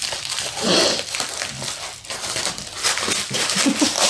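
Diamond painting kit packaging crinkling and rustling as it is handled, in a run of small irregular crackles.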